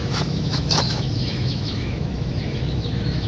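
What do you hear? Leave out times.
Birds calling outdoors: scattered short calls over a steady low background.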